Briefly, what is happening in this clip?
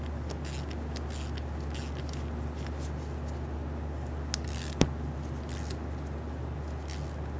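Hand ratchet with an E10 Torx socket clicking in irregular runs as a stud is backed out of a held nut.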